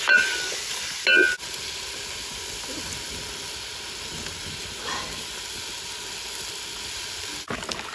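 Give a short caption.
Tomatoes and onions frying in an aluminium pot over a wood fire, with a faint, steady sizzle.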